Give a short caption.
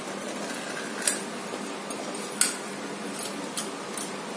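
A metal spoon and a metal lemon squeezer clinking and tapping against a tumbler and a small container while a drink is mixed.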